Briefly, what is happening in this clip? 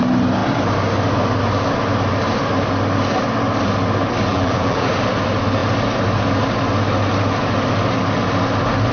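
Nissan Xterra's engine running steadily at low revs as the SUV creeps through a muddy, bumper-deep water puddle.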